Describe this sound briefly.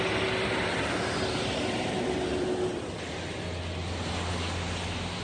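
Heavy-haulage diesel truck towing an oversize load on a multi-axle trailer drives past.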